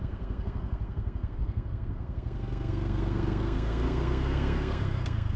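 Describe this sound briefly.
Honda Super Cub C125's single-cylinder engine and exhaust running while riding.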